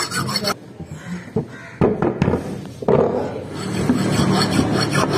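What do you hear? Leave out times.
A flat hand file scraping along the steel edge of an axe head in quick repeated strokes, sharpening the bit.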